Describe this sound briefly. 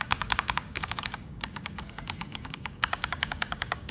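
Typing on a Mountain Everest Max mechanical keyboard with Cherry MX Red linear switches.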